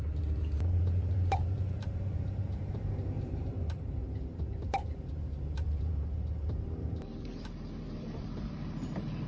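School bus running, heard from inside the cabin: a loud, steady engine hum with two sharp rattles. About two-thirds of the way through the engine note drops away to a quieter, rougher running.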